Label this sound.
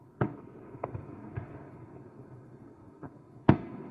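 fireworks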